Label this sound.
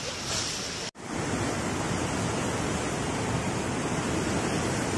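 water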